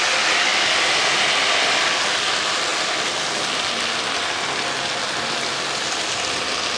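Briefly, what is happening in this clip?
Tamarind water poured into hot oil and fried chilli powder in a cooking pan.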